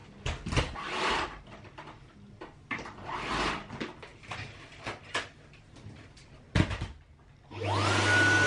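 Canister vacuum cleaner being handled: knocks and clatter as it is carried and set down. Near the end its motor switches on, a whine rising quickly and settling into a steady high tone over a loud rush of air.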